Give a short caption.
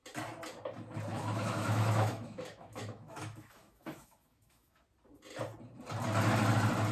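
Domestic electric sewing machine stitching a strip of Velcro onto fabric in several stop-start runs with short pauses between them.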